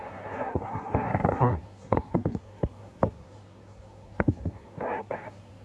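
Rustling, then a run of sharp light slaps about halfway through: a toddler's hands patting his bare legs and shorts as he sits on a woven mat. Two brief rustles come near the end.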